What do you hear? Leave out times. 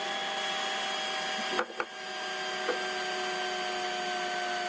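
Steady whine of a small electric motor.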